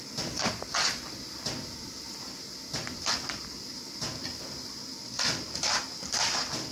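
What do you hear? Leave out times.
A metal spoon knocks and clinks against the dishes as cooked rice is scooped from a plastic colander into an aluminium pot. The sharp clinks come in clusters of two or three.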